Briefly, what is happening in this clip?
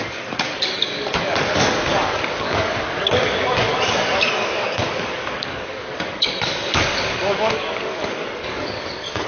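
Handballs bouncing and smacking on a wooden sports-hall floor as players dribble and run a drill.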